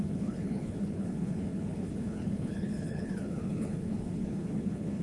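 Jet airliner cabin noise at a window seat in flight: a steady, even low rumble from the turbofan engines and the airflow over the fuselage.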